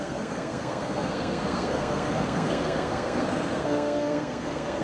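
Steady, dense rushing noise with a short horn-like toot, about half a second long, a little under four seconds in.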